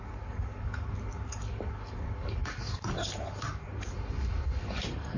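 A metal fork clinking and scraping against a stainless steel cooking pot while pasta is scooped up, with a few sharp clinks in the middle, over a steady low background rumble.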